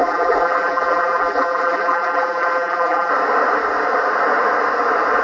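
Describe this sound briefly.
Yaesu FT-710 HF receiver hissing with steady band static in upper-sideband mode while it is slowly tuned around 5.286 MHz. The hiss is narrow and muffled by the receive filter, with no voice or clear tone in it.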